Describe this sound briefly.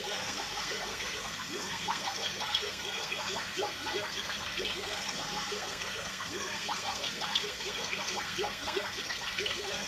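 Aquarium water trickling and bubbling faintly and steadily, a constant patter of small bubbling blips.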